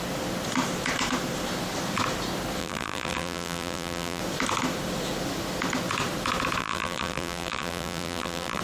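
Keys on a mechanical computer keyboard being pressed in short, irregular bursts of a few clicks at a time, with pauses between them, as single-letter browser shortcut commands are typed.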